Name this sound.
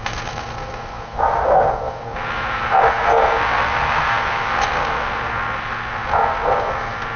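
dog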